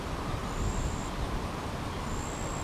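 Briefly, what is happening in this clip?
Wind buffeting the microphone as a steady low rumble.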